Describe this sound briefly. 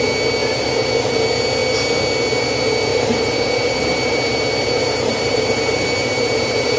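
Steady background hum and hiss with several faint high-pitched whines at fixed pitches, unchanging throughout, with no distinct knocks or handling sounds.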